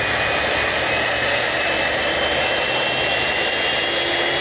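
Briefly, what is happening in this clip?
Airliner jet engines spooling up.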